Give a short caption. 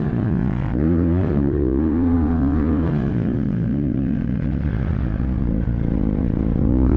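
2023 Husqvarna FC450 motocross bike's 450cc single-cylinder four-stroke engine, heard from the rider's helmet camera while riding a dirt track. The revs climb and drop again and again through the corners and jumps.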